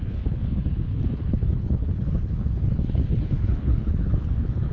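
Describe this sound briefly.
Wind rushing over the microphone of a camera on a selfie stick during a tandem paraglider flight: a loud, continuous low buffeting rumble that rises and falls without pause.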